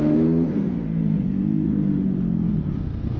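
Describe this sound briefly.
Kawasaki KX450F motocross bike's four-stroke single-cylinder engine, heard from on the bike, revving up and dropping back again and again as the throttle is worked, with a few short easings of the throttle.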